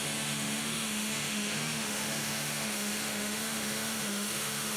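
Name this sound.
tractor engine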